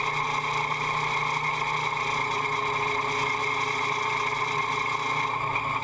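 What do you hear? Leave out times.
Motorcycle engine running at a steady, even pitch while the bike is held in a long lean, the revs barely changing.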